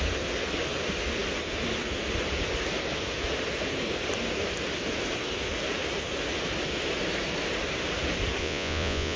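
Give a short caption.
Steady rushing of a flowing creek, with wind rumbling on the microphone.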